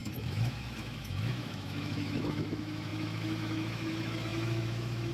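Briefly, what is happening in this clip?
Owner-type jeep's engine running while it drives, with a steady hum over road and wind noise.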